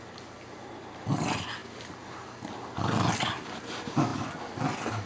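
Small dogs growling in short, rough bursts, about five of them starting about a second in, as they play tug of war over a stuffing-less squirrel toy.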